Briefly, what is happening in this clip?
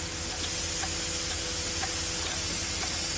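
Automatic odd-form component insertion machine running: a steady hiss and hum with a regular run of light clicks as its gripper heads work.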